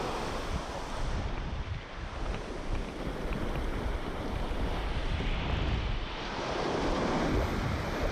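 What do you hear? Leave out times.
Small waves breaking and washing up a sand-and-pebble shore.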